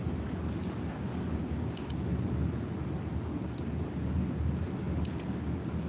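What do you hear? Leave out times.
Computer mouse clicking.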